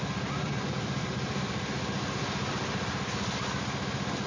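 A motor running steadily with an even, low hum.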